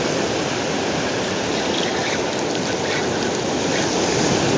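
Ocean surf breaking and washing over coastal rocks, a steady rush of churning water.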